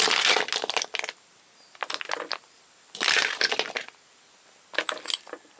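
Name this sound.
snail shells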